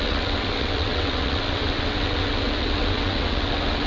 水頭碼頭, Jincheng Township - In the cabin
walking In the cabin